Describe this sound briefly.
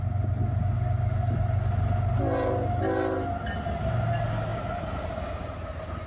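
Freight train passing: a deep diesel locomotive rumble.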